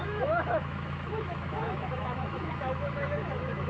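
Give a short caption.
Kubota combine harvester's engine running steadily, a constant hum, with several people's voices talking and calling out over it.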